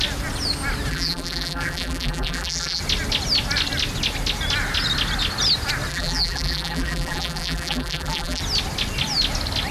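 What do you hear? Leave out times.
Several wild birds calling together: rapid runs of short chirps and fast trills overlapping throughout, over a steady low background rumble.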